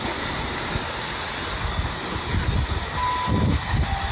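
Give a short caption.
GWR Class 166 diesel multiple unit pulling out along the platform, its running rumble fading away.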